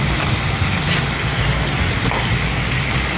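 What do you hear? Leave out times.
Chicken sizzling as it fries in a pan, with a few sharp knocks of a chef's knife on a wooden chopping board as a tomato is cut into small chunks.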